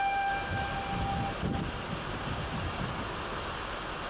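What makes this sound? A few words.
siren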